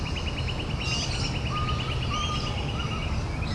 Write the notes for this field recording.
Early winter morning, Birds awake before the city .( Neil Mad )